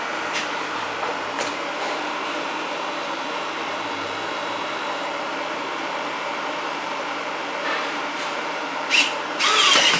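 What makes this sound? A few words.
servo motor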